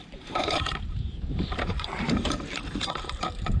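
Irregular light knocks and clicks over a low rumble, from movement and handling aboard an aluminium boat, with a short exclaimed "ah" near the start.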